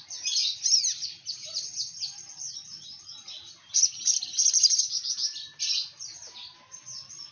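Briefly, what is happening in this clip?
Sunbird (sogok ontong) singing: rapid high-pitched chirps and twittering trills in repeated short bursts.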